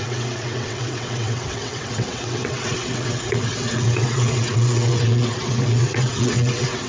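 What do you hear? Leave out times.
Chicken pieces frying in oil in a nonstick wok, a steady sizzle.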